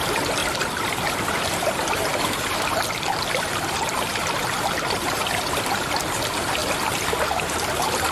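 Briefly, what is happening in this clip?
Running water of a stream, a steady, even rush with no change in level.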